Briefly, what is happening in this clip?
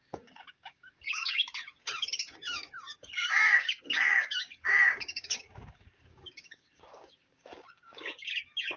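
A flock of budgerigars chirping, chattering and warbling together in bunches, with short lulls between.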